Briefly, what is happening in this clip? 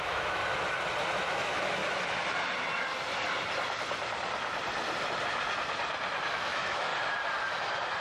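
Electric freight train of covered goods wagons passing by, the wheels running steadily on the rails.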